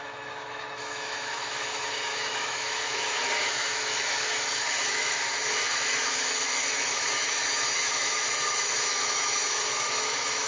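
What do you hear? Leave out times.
Bowl scraper taking a slow, light finishing cut across the inside of a wooden bowl spinning on a lathe: a steady scraping hiss with a few louder swells. The scraper cuts on a freshly raised burr to take off tool marks and irregularities.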